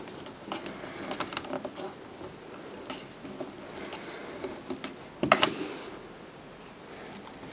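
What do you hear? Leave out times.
Irregular clicks and light knocks of hands handling a 1950s Bell & Howell 606H cine projector converted into a desk lamp, metal parts tapping and shifting.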